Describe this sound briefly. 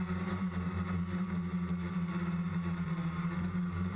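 Multicopter's electric motors and propellers droning steadily, heard from on board, the pitch wavering slightly as it manoeuvres.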